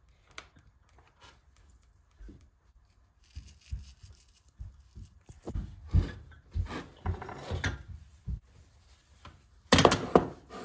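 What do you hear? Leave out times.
Ceramic ramekins and a metal baking tray knocking and scraping on a bamboo cutting board as they are handled, partly with an oven mitt: scattered knocks and rubbing.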